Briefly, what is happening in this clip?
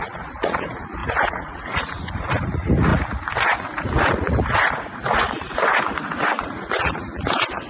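Footsteps and rustling as someone pushes through tall dry weeds and brush, over a steady high insect chorus.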